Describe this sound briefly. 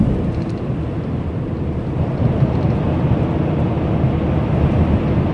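Engine and road noise inside a moving coach bus: a steady low rumble with a thin whine on top.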